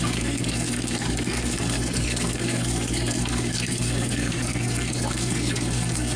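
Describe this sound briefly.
Aquarium filter water trickling and splashing steadily into the tank at the surface, with a low steady hum underneath.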